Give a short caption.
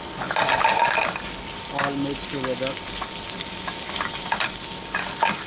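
Chopped ginger, garlic, cumin seeds and whole spices sizzling in hot oil in a non-stick frying pan.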